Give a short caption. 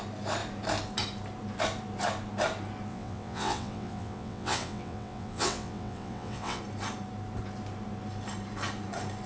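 A filleting knife working along a sea bass's backbone and rib bones, giving a string of irregular small clicks and ticks as the blade catches on the bones. A faint steady hum runs underneath.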